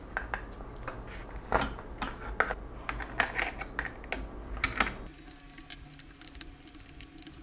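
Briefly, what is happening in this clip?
Clicks and clinks of a small metal screwdriver tool, a screw and a plastic mudguard knocking against a tricycle's metal fork as the mudguard is fitted.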